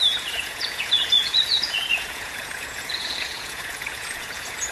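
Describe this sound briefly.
A small stream trickling steadily.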